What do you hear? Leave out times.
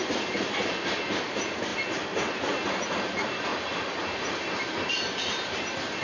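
Coal train cars rolling past: steel wheels running on the rails with repeated clacking over rail joints and a thin, high, steady wheel squeal over the rumble.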